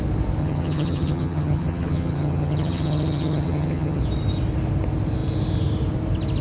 Zeppelinstraße, Bitterfeld-Wolfen, Deutschland - Heraeus factory
In the midst of a huge factory for glass fiber, Heraeus, distant machine hums and humans mingle. Binaural mix from an ambisonic recording with a Sennheiser Ambeo
19 May 2022, 08:48